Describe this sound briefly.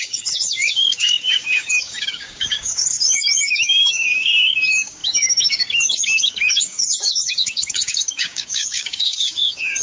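Brown-chested jungle flycatcher (sikatan rimba dada coklat) singing loudly in fast, dense runs of varied high trills and chirps.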